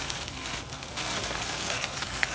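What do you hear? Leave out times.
Steady hiss of supermarket background noise.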